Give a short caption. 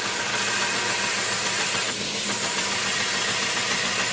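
Belt grinder running with a steel round-knife blank pressed against the moving belt: a steady grinding hiss over the faint hum of the motor.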